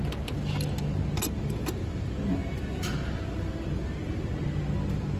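Scattered sharp metallic clicks and taps of a hand tool being fitted and worked up under the truck, over a steady low hum.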